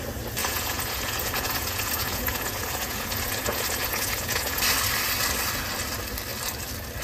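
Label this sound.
frying pan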